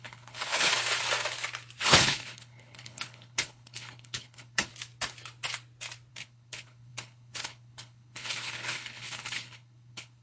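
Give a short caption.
Small plastic bags of diamond painting drills crinkling and rustling as they are picked up and set down one after another, with light taps and clicks.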